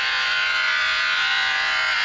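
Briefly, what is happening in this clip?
Electric hair trimmer buzzing steadily while trimming a beard, its hum shifting slightly in pitch now and then.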